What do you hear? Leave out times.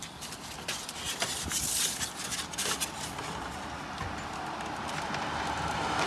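Sharp plastic clicks and light knocks, scattered irregularly, as hands pry at the chrome bezel's clips on a Toyota Tacoma grille.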